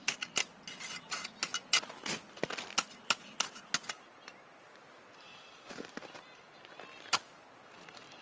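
Small folding shovel scraping and chopping at crusted snow and frozen ground: a quick, irregular run of sharp crunching scrapes for about four seconds, then only a few scattered ones, with a single sharp strike a little before the end.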